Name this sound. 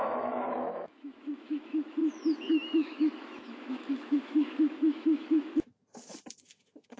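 owl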